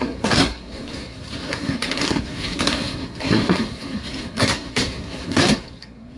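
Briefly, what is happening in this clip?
Cardboard shipping box being opened by hand: flaps pulled back and torn, with crinkling plastic wrap and a few sharp knocks.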